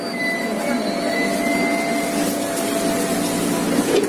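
Steady humming whine of a KRL electric commuter train's onboard equipment, heard inside the car by the doors at a station stop. A short rush of noise comes near the end.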